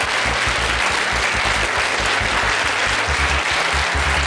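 Studio audience applauding steadily, greeting a correct answer.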